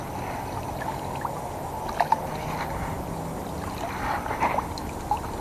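Steady low outdoor rush with a few scattered light clicks and taps as a fishing rod, reel and line are handled.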